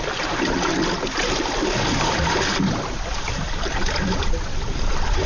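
Wind buffeting the microphone and sea chop lapping against the hull of a drifting boat, an uneven low rumble.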